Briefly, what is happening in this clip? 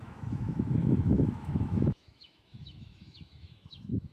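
Short outdoor clips cut together.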